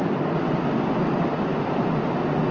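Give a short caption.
Steady cabin noise of an airliner in flight: the even, unbroken rush of the engines and airflow heard inside the passenger cabin.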